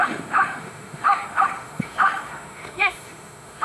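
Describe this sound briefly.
Small dog barking repeatedly as it runs, in quick bursts of two to four high, sharp barks with short pauses between.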